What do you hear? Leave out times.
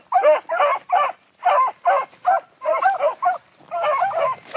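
Beagles baying as they run a rabbit on scent: a rapid stream of short, overlapping barks from the hounds on the track. The barking breaks off briefly a few times.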